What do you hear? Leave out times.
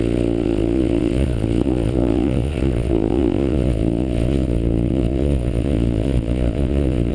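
Honda XR400's air-cooled single-cylinder four-stroke engine running steadily under load as the dirt bike is ridden over a rough trail.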